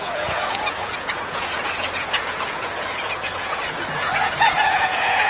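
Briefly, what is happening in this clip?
A large flock of chickens clucking all together in a dense, continuous din.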